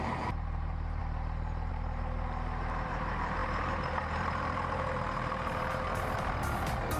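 24-valve Cummins turbo-diesel engine running steadily as the truck pulls away.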